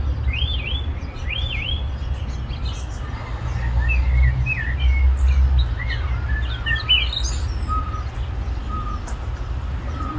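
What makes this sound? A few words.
songbird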